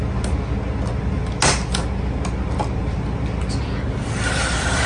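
Plastic LEGO bricks clicking and knocking as the roof section of a LEGO Medieval Blacksmith model is handled and lifted off, with one sharp click about one and a half seconds in. A soft rustling noise near the end.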